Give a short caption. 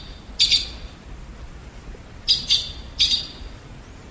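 Yellow-billed blue magpie calling.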